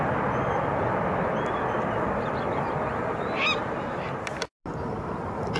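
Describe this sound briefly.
Boeing 787 jet engines at takeoff thrust, heard from a distance as a steady rumble that slowly fades as the airliner rolls and lifts off.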